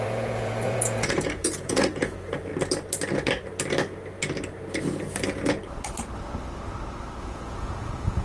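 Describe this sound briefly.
A spoon stirring and clinking against a small glass jug in quick, sharp taps.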